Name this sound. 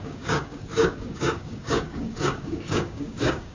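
scissors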